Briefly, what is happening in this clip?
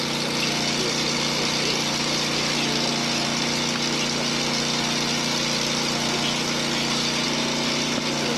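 Log splitter's small gas engine, which the owner believes is a 6.5 horsepower Kohler, running at a steady speed with an even hum and no change in pitch.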